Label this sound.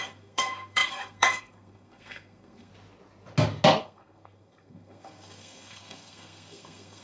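frying pan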